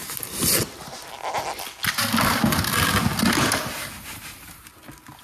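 Worm castings being scooped from a bulk bag with a plastic pot and tipped into a plastic bucket: irregular scraping, rustling and knocks. The loudest stretch is about two to three and a half seconds in.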